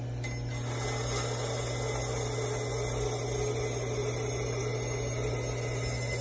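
Bench grinder motor running with a steady hum while a steel karambit blade is held against the spinning wheel. A steady grinding hiss comes up about half a second in.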